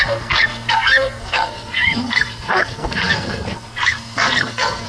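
Dogs playing rough together, giving a rapid string of short barks and high yips, several a second.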